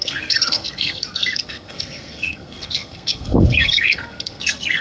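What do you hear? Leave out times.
Budgerigars chirping and chattering in quick, short, high calls.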